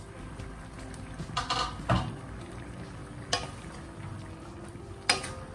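A wooden spatula stirs seafood in sauce in a nonstick wok and knocks sharply against the pan four times, once briefly ringing, over a steady low background.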